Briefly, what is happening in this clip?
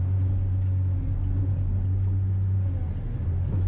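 Volvo L250F wheel loader's diesel engine running steadily under load, heard from inside the cab as a deep, even drone, with scattered knocks and rattles.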